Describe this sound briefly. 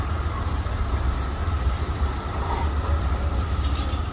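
Steady hiss of a garden hose nozzle spraying a jet of water, over a low rumble.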